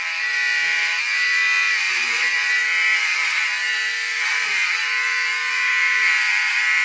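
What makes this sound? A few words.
hair clipper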